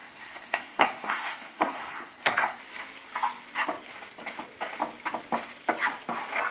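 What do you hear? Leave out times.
Black spatula stirring and scraping thick masala paste frying in oil in a non-stick kadai, over a low sizzle.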